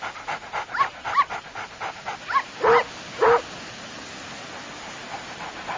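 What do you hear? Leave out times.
A dog barking over and over.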